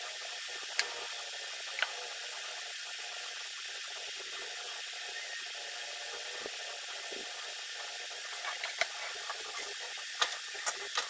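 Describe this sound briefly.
Scattered light clicks and clinks of a kitchen knife and ceramic bowls as tomatoes and onions are sliced over a small bowl, heard over a steady hiss.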